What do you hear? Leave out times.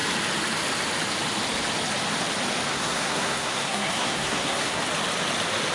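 Small woodland waterfall and brook pouring and splashing over mossy rocks in a steady rush of water, running full after days of heavy rain.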